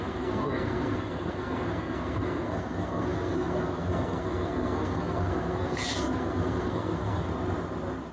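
Steady low machine hum running throughout, with a brief soft hiss about six seconds in.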